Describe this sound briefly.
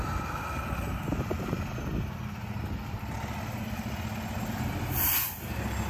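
Fire engine's diesel engine running as the truck rolls slowly past close by, with several short air-brake hisses.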